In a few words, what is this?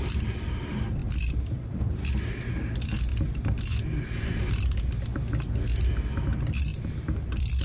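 ratchet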